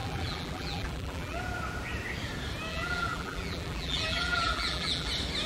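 Birds calling: a short rising-and-falling call repeated about twice a second, with a burst of higher, thinner chirping joining in about four seconds in.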